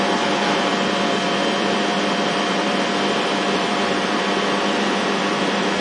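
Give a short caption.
Steady machinery and ventilation hum: an even rushing noise with several steady tones running through it, unchanging in level.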